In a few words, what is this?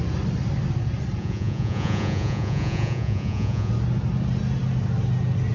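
engine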